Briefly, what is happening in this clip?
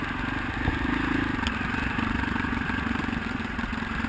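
Four-stroke single-cylinder dirt bike engine heard from on board, revving up and down as the throttle is worked along the trail.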